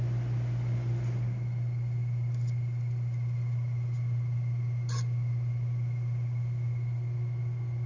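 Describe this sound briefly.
Manual lathe running with a steady low hum while turning a foam workpiece.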